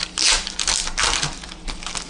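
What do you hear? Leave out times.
Foil-lined Magic.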